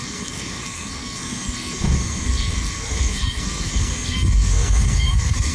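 Outdoor nature ambience with short, high bird chirps now and then. A low rumbling noise comes in about two seconds in and is the loudest sound from there on.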